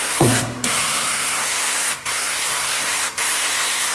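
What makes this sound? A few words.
water sprayer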